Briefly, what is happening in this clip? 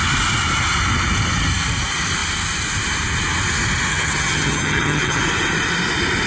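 Radio-controlled scale model F-15 Eagle jet's engine running at taxi power, a high whine that rises and falls slowly in pitch. Underneath it is an uneven low rumble of wind on the microphone.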